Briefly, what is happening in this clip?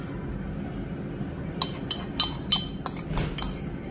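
Metal spoon clinking and scraping against a ceramic bowl as scallion-oil sauce is scraped out onto a plate.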